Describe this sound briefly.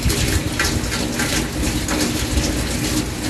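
Rain falling, with many close drops pattering and ticking near the microphone, over a faint steady hum.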